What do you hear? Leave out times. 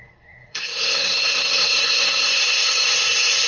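A turning gouge cutting into a wood blank spinning on a Central Machinery mini lathe, with a loud steady hiss of shaving over the hum of the machine, as the square blank is roughed down to a cylinder.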